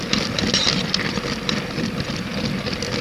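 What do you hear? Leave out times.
Toy LEGO train rolling along plastic track, heard from on board as a continuous fine rattle and clatter of wheels and cars, with a faint steady hum from its motor.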